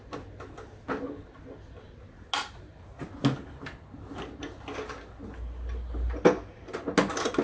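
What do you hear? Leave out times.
Hard plastic parts of an Aiper Seagull SE cordless pool robot clicking and knocking as it is reassembled: scattered taps and clacks.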